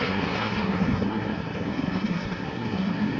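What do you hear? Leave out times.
Volvo EC300 tracked excavator's diesel engine working under load as the machine slews and swings its boom out.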